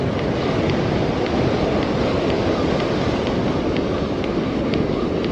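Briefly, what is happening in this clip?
Steady rush of breaking surf and wind on the microphone.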